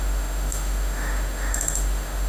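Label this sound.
computer mouse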